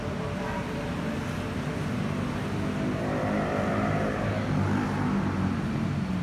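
Steady low rumble of city road traffic, growing a little louder about halfway through.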